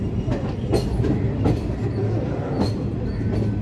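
Ratnachal Express coach wheels running on the track, heard from on board the moving train: a steady rumble with a few sharp, unevenly spaced clicks as the wheels pass over rail joints.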